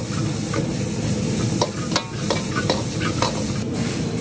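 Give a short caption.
Noodles stir-fried in a wok over a high gas flame: a metal ladle clanks against the wok many times over a steady rush of frying and burner noise.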